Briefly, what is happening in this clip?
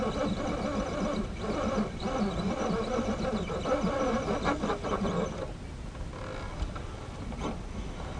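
Radio-controlled rock crawler's electric motor and gears whining in bursts as the truck climbs over dirt and rocks, the whine rising and dropping with the throttle.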